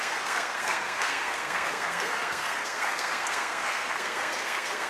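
Concert audience applauding steadily, many hands clapping at once, as the performers bow.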